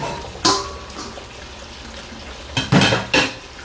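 Metal kitchen utensils clinking against cookware: one knock under a second in, then a quick run of about four sharp clinks near the end.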